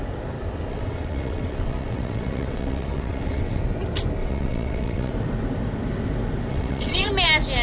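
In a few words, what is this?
car interior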